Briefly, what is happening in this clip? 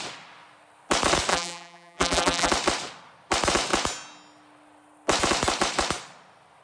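AR-15 rifle with an 18-inch .223 Wylde barrel fired rapidly, in about ten quick strings of several shots each with short pauses between.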